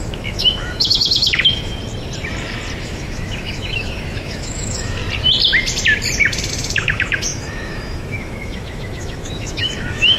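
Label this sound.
songbird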